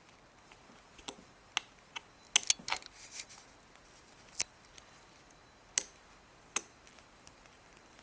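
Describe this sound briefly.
Irregular small metallic clicks and ticks from a Phillips screwdriver turning a screw into a hole drilled in an old power steering gearbox input shaft seal, working the seal up out of its bore.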